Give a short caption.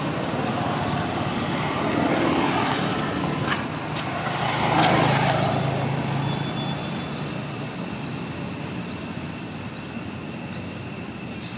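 Passing vehicles.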